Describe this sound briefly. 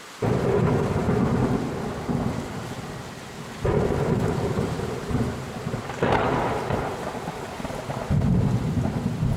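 Steady rain falling.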